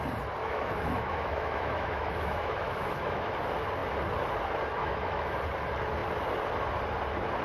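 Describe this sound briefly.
Motor-driven sanding drum spinning while a wooden cricket bat is pressed against it and sanded, a steady drone with a low hum under the noise of wood being sanded.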